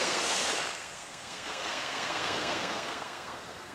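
Small waves breaking and washing up on a sandy beach: one surge right at the start and a second, softer one about two seconds in, fading toward the end.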